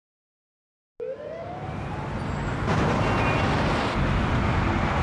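About a second of silence, then dense city street traffic noise starts abruptly, with a siren's slow wail rising and then falling through it. The traffic gets louder about three seconds in.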